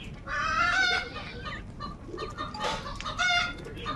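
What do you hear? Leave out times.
A flock of house crows cawing.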